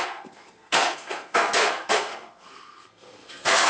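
A short sledgehammer smashing the parts of a broken desktop computer on a concrete floor: a series of about five hard, sudden blows at irregular intervals, with the loudest and longest crash near the end.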